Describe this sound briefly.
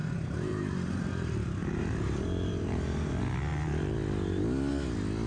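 2006 Honda CRF250R's single-cylinder four-stroke engine, heard close up from the rider's camera, revving up and falling back over and over as the throttle is worked and gears change at race pace.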